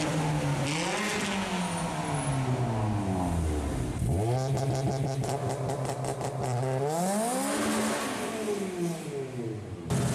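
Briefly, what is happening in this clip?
Tuned Japanese car engines revved hard again and again inside a concrete underpass, the pitch climbing and dropping with each blip, in a series of cars one after another.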